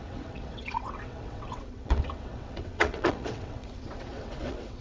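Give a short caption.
Milk poured from a plastic jug into a glass measuring cup of water, with a few sharp knocks as the containers are handled on the counter.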